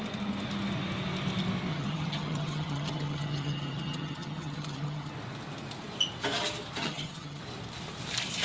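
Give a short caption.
Light crackling and popping from an offset smoker, steady throughout, over a low rumble.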